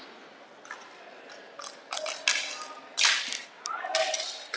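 Inline hockey play: a string of short, sharp slaps and scrapes from sticks, ball and skates on the rink, irregularly spaced, with the loudest about three seconds in.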